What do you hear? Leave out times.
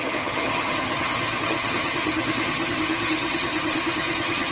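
Milling machine spindle running steadily with a counterbore cutting a 5 mm deep counterbore into an aluminium timing pulley: a constant, even machine hum.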